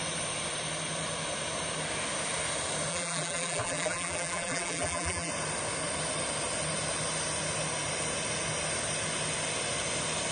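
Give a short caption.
Boeing 737 jet engines running at taxi idle: a loud, steady rush of engine noise with a thin high whine, unchanging throughout.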